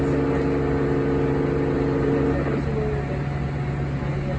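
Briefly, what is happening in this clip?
Cabin sound of a Yutong ZK6128BEVG (E12) battery-electric bus under way: a steady low hum over road rumble.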